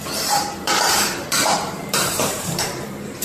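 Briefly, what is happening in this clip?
A metal fork clinking and scraping against a stainless steel bowl while noodles are twirled and eaten.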